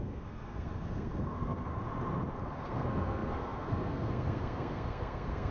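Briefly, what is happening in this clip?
Wind buffeting the microphone of a camera on a moving bicycle, a steady low rumble mixed with the bicycle's tyres rolling on a paved path.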